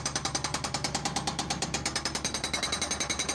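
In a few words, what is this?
hydraulic breaker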